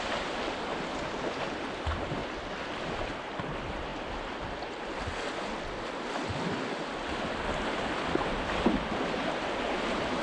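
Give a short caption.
River water rushing and splashing around a kayak running small rapids, with wind buffeting the microphone at times.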